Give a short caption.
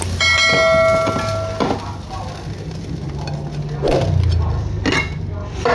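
Metal kitchen utensils, tongs and a knife, clinking against plates and pans while fried pork and eggs are served.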